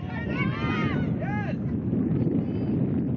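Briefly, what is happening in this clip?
Wind buffeting an outdoor microphone, a steady low rumble.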